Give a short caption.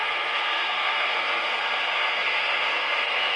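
HO-scale Atlas GP40-2W model diesel locomotive running with its train: a steady mechanical whir and clatter that does not change.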